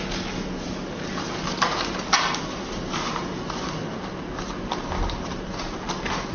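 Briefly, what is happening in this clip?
Stiff diffuser paper rustling and crackling as hands roll it into a tube and handle it. Scattered small clicks and taps of plastic parts run through it, over a faint steady low hum.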